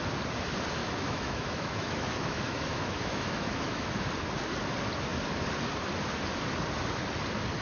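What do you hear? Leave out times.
River rapids rushing over boulders: a steady, unbroken white-water rush with no change in level.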